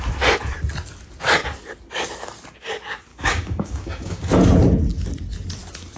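Shiba Inu moving about on a blanket and carpet: irregular short rustles and paw sounds, with a heavier thump about four and a half seconds in.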